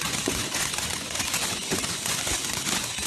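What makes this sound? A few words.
firework fountain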